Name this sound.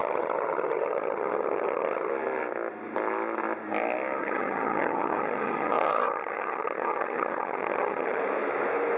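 speedway motorcycle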